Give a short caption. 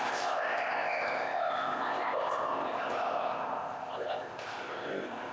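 A badminton rally: sharp hits of rackets on the shuttlecock and thuds of footsteps on the court, with people talking throughout.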